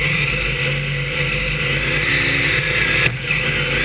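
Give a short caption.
On-board sound of a BriscA F1 stock car's V8 engine racing on a shale oval.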